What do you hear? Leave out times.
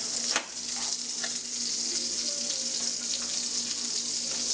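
Bison meatballs sizzling in hot oil in a cast-iron skillet, a steady frying hiss.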